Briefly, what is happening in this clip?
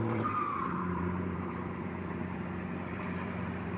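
Heavy diesel truck engine running under load as a truck works in deep flooded mud.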